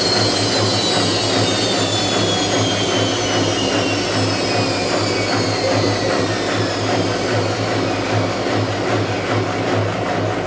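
Whirlpool AWS 71200 front-loading washing machine's drum slowing down in its final spin. The motor whine falls steadily in pitch over a low hum, and the high hiss dies away near the end.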